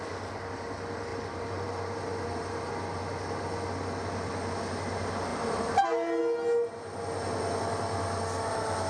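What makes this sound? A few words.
freight train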